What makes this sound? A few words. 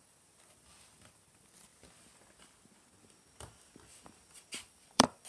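knocks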